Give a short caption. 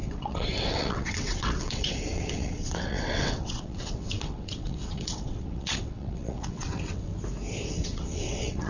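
Thin clear plastic protective wrap crinkling and crackling as it is peeled off a plastic action figure's parts, with scattered small sharp clicks from handling.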